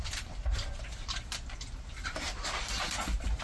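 Dogs moving about on a hard floor and nosing at a mat: a string of irregular small clicks and scuffs.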